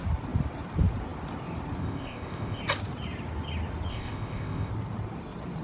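Handfuls of granular bentonite-clay cat litter dropped into a stainless steel pot: three short sharp hits, one at the start, one about halfway and one at the end. A bird calls a quick run of about five short falling notes in between.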